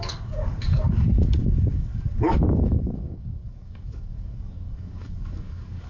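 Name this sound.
saddle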